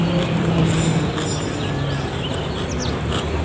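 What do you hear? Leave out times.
A person eating by hand, chewing and mixing rice and curry on a steel plate with her fingers, with many small clicks and smacks.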